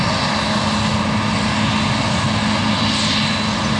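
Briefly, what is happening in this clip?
Claas Lexion 630 combine harvester running steadily while harvesting wheat: a continuous engine drone and machinery hum, with a thin high whine over it.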